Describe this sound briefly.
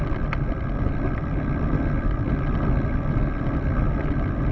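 Bicycle tyres rolling over a gravel track, a steady low rumble with wind on the microphone and a few sharp knocks.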